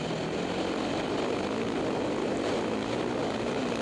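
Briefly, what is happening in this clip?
2006 Yamaha YZ450F's single-cylinder four-stroke engine running under way on the trail.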